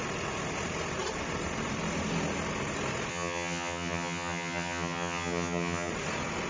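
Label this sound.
vehicle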